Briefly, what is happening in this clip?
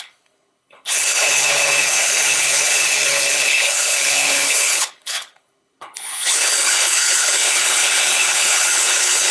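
Cordless Milwaukee M12 Fuel drill cutting into a cast aluminium valve cover boss to open up clearance, with a steady motor whine under the cutting noise. It starts with a few short bursts.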